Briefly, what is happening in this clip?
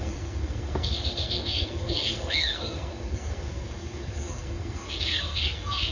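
Several wild birds chirping and calling.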